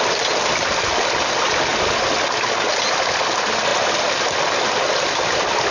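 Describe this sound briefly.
A steady rushing hiss of outdoor water or rain noise.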